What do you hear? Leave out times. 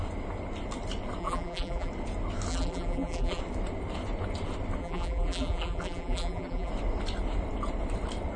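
Eating with the hands: chewing and biting fried fish, and wet squishing as fingers work water-soaked rice on metal plates. Many short clicks are scattered throughout over a steady low hum.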